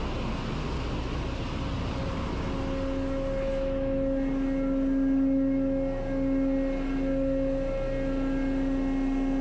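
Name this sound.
engine room machinery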